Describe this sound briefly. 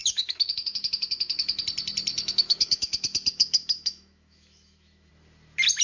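Lovebird 'ngekek': long bouts of a rapid, high chattering trill.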